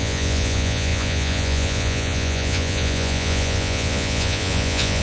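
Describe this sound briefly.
Farm tractor's diesel engine running steadily as a low drone while it pulls a trolley loaded with soil.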